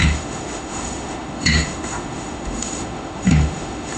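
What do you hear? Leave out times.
A wooden rolling pin knocking and thudding on a tiled countertop while puff pastry is rolled out: four separate knocks.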